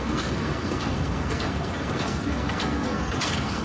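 Loaded wire shopping cart rolling over a concrete floor: a steady low rumble from the wheels with irregular clicks and rattles from the basket.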